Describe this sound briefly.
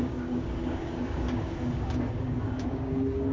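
A2 heritage tram running along the track: a low rumble under a steady motor whine.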